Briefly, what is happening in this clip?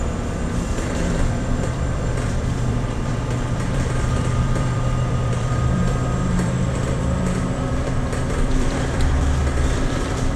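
Cabin sound of a Scania battery-electric city bus on the move: a steady road and tyre rumble with the thin whine of the electric drive, its pitch shifting as the bus changes speed.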